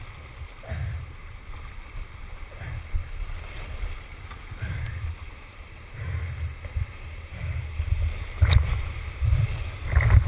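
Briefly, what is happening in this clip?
Whitewater rushing and splashing, heard through a helmet-mounted camera, with many irregular low thumps and a few sharp clicks on the camera.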